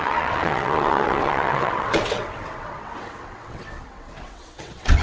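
An internal fire door being pushed open by its lever handle: a loud dull thump with latch clicks near the end, after a fading hiss in the first half.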